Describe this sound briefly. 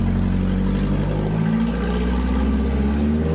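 Toyota 4A-GE twin-cam four-cylinder, breathing through individual throttle bodies with 3D-printed velocity stacks, doing a dyno power run.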